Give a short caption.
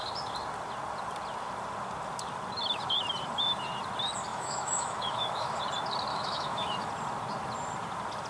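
Small songbirds chirping in scattered short runs.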